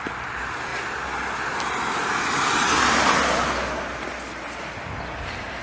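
A car driving up the lane and passing close by: its tyre and engine noise swells to a peak about three seconds in, then fades away.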